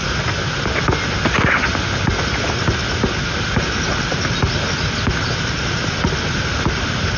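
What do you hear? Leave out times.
Basketball bouncing on an outdoor asphalt court.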